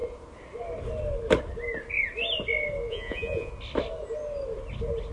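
Pigeon cooing in short repeated phrases, with a small bird chirping about two to three seconds in. Two sharp knocks, about one and a half seconds in and again near four seconds.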